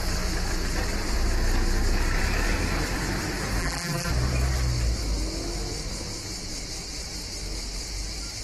bologna, via vallescura, ingresso ingegneria
summer, car, step, cicadas, voice
18 July 2011, 09:00